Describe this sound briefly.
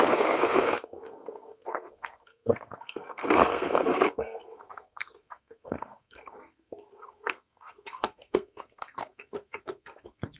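Jjajang ramen noodles being slurped and chewed.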